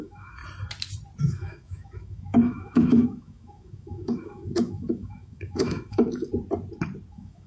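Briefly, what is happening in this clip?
Small clicks and knocks of a precision screwdriver turning the bearing screw on a turntable tonearm's pivot, with light handling of the metal arm.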